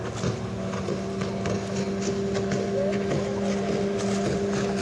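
1985 Mercury 25 HP two-stroke outboard running at a steady high speed, pushing a small hydroplane across the water, with irregular short knocks over the engine note.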